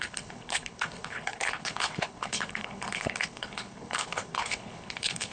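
Plastic shrink-wrap on a toy cup crinkling and crackling in quick, irregular snaps as it is picked at and torn away by hand.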